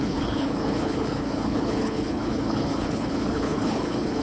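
The Zodiac inflatable boat's outboard motor running steadily, an even drone with no change in speed.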